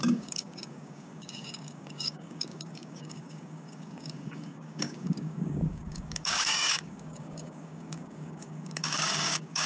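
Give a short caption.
Tools working on the metal parts of a commercial washing machine being taken apart for scrap.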